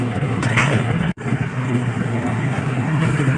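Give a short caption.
Steady low rumble of road traffic and running vehicle engines on a street, with a few faint higher clatters.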